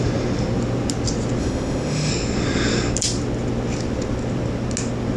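Hobby sprue nippers snipping a tiny model part free of its sprue: a few faint clicks, the sharpest a little over three seconds in and another about five seconds in, with near silence between.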